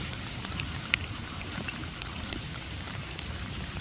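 Scattered raindrops plinking into a shallow pond, over a steady low background hiss, with one sharper drip about half a second in.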